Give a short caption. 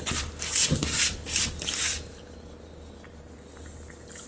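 Cat chewing food close up.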